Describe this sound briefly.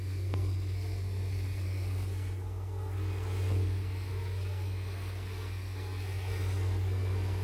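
Speedboat engine running steadily at speed, a deep, even drone, with the rushing of the churned wake behind the boat.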